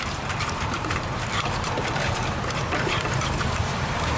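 Wooden pestle pounding and a spoon turning shredded green papaya salad in a clay mortar: irregular knocks and scrapes, over a steady low rumble.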